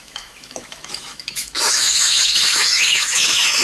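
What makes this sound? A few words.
noodle slurping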